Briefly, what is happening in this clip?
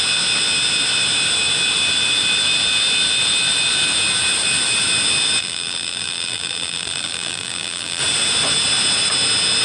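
Opened hard disk drive with its cover off, the platter spinning at speed: a steady high-pitched whine with a few faint clicks.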